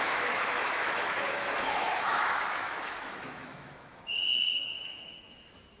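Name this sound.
applause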